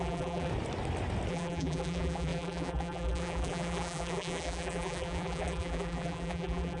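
Light rain falling, an even hiss with scattered drops ticking close by, and a soft low bump about one and a half seconds in.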